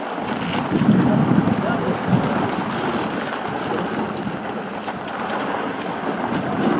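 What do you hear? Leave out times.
Outdoor ambience of wind buffeting the microphone, with indistinct voices of people nearby.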